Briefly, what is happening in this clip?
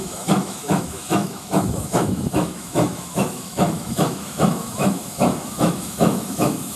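GWR 'Hall' class 4-6-0 steam locomotive working a passenger train under steam.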